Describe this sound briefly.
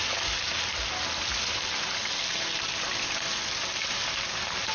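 Pieces of meat sizzling steadily in a frying pan, with a few faint clicks.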